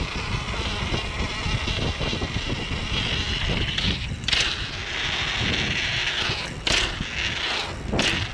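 Mountain bike tyres rumbling and rattling over stone paving. A few sharp knocks come at intervals, the last two as the bike drops down a flight of stone steps near the end.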